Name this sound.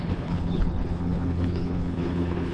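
motorcycle engine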